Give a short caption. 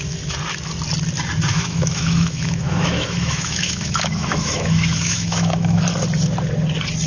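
Wet, gritty gravel-sand blocks being crushed and crumbled by hand in a tub of water: sloshing and splashing water with many small sharp gritty crunches.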